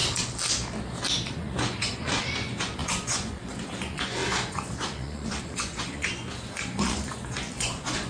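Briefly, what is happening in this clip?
Close-up eating sounds from a person eating rice and fried egg by hand: chewing, with many short wet clicks and smacks scattered irregularly throughout.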